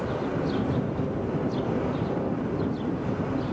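Steady rumbling outdoor background noise, with short faint high chirps scattered through it.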